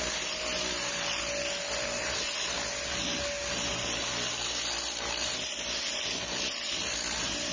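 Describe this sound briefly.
Pressure-washer jet spraying water onto a car's front bumper and grille: a steady hissing rush.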